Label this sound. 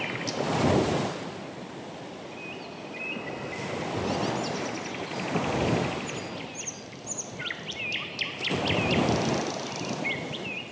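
birds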